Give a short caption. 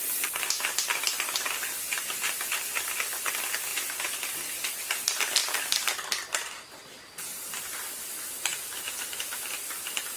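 Aerosol spray-paint can hissing steadily as paint is sprayed.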